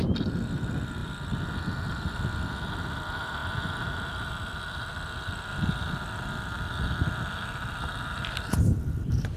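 Camcorder zoom motor whining steadily while the lens zooms out. It starts and stops with small clicks, and stops about eight and a half seconds in.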